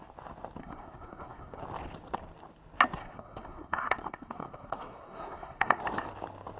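Mountain bike riding down loose rocky scree: tyres crunching over stones, with several sharp clattering knocks as the bike hits rocks, the loudest about three seconds in.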